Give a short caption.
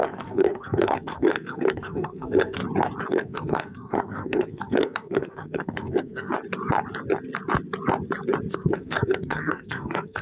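Brittle baked clay pieces bitten and chewed close to a microphone: a rapid run of sharp crunches.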